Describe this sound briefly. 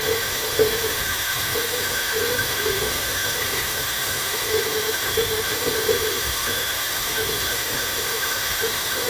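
Water tap running steadily into a bathroom sink while the face is rinsed with handfuls of water.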